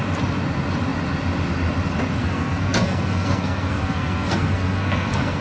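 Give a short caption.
Diesel engines of JCB tracked excavators running steadily under load as they dig in gravel, with occasional sharp clicks and clanks from the buckets and stones.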